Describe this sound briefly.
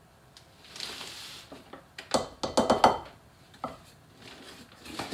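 A metal measuring cup scooping flour out of its bag, being levelled and tipped into a mixing bowl.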